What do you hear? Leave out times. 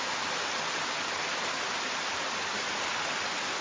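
Mountain valley stream rushing over rocks: a steady, loud, unbroken rush of water.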